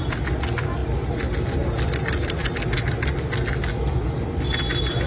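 Steady low rumble of street traffic, with many scattered clicks and crackles over it.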